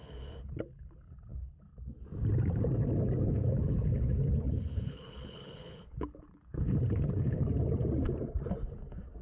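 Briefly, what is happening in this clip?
Scuba diver breathing through a regulator underwater.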